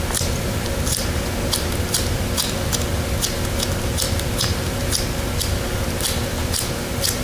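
Small scissors snipping over and over, a sharp little click about twice a second.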